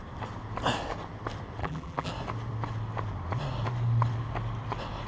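A runner's footsteps on asphalt: a run of quick light impacts, over a low steady hum that rises briefly about three and a half seconds in.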